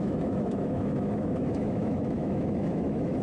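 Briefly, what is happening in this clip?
Jet airliner's engines at takeoff power heard from inside the cabin: a steady, loud low rumble that holds an even level through liftoff and the first climb.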